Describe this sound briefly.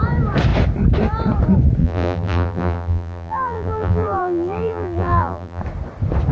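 Indistinct, wordless voice sounds coming on and off, over a steady low rumble.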